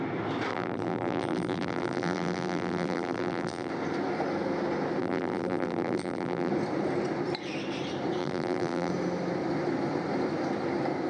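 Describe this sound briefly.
Pillar drill boring through metal motorcycle front sprockets, against a steady clattering din of workshop machinery.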